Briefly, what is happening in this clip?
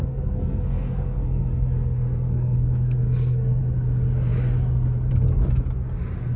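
Car driving on a paved road, heard from inside the cabin.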